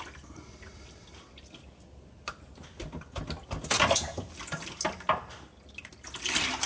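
Transmission fluid dripping and trickling from the edge of a tipped metal transmission pan as the pan is lowered off the transmission. There is a cluster of knocks from the pan being handled about three and a half seconds in, and a louder splashing pour near the end.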